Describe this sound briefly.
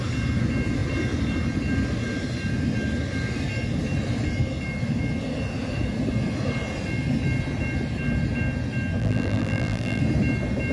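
Double-stack intermodal freight train's container well cars rolling past, a steady loud rumble with several steady high-pitched tones held above it.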